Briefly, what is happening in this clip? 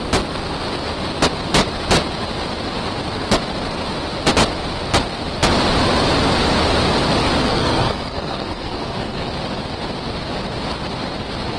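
A drift car heard through a hood-mounted camera: a loud, steady roar of engine and rushing air.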